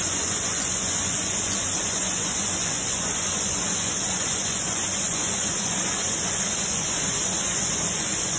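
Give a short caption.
Automatic bottle spray-coating machine running, its air spray guns hissing steadily as they atomise paint, with a steady low hum beneath.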